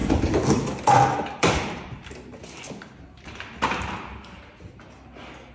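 Canister vacuum cleaner, not running, clattering and knocking on a tiled floor as a puma drags and lifts it by its hose: a rattling scrape, two sharp knocks about a second apart, and another near four seconds in.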